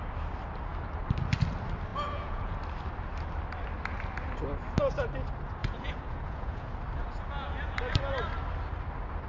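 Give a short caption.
Outdoor five-a-side football game: players shouting to each other at a distance and occasional sharp ball kicks.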